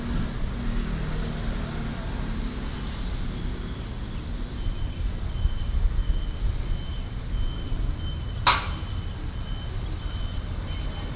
Fuxing Rd., Jinhu Township - next to the station
next to the station, Aircraft flying through, Traffic Sound
金門縣 (Kinmen), 福建省, Mainland - Taiwan Border, 4 November, 17:00